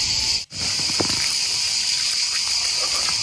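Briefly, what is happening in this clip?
Cicadas buzzing in a steady, continuous high-pitched chorus.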